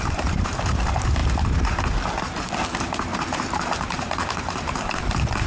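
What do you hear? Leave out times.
Hoofbeats of a ridden mare moving at a quick, short-stepping gait on a packed sand track, in a rapid, even rhythm. A few louder low rumbles come and go.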